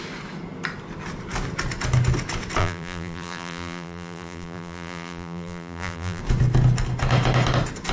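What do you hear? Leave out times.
Wheel pizza cutter rolling through a crisp pizza crust against a metal pan.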